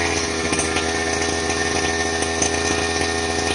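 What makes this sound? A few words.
brush cutter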